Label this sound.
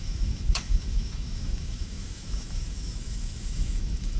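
rifle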